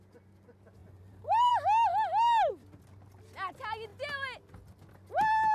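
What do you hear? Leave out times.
A person's loud, high-pitched whoops of excitement as a freshly gaffed wahoo comes aboard.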